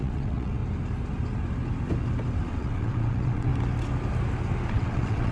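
Ford F-450 Super Duty pickup's engine idling, a steady low hum.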